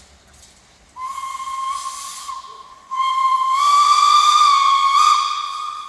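Narrow-gauge steam locomotive's whistle sounding for departure: a short blast, then a longer, louder one on the same steady tone that fades away near the end.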